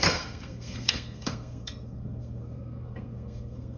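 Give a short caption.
Wooden spoon scraping and pressing blended puree through a metal mesh strainer into a bowl, after a few sharp knocks of utensils against the strainer and bowl, over a steady low hum.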